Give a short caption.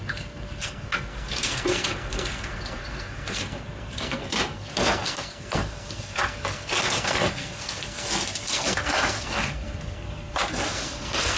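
Irregular rattling, scraping and knocking as a wire-mesh panel and covering are taken down from a window and the curtains pulled aside.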